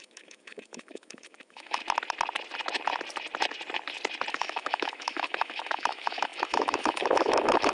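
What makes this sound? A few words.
footsteps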